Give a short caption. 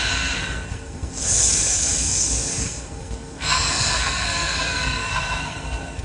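A woman breathing slowly and audibly through a held yoga pose, about three full breaths.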